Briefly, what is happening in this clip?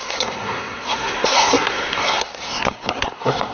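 Close handling noise: irregular rustling, scraping and clattering.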